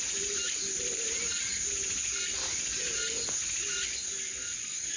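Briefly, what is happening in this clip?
Cicadas singing: a faint, steady high drone throughout.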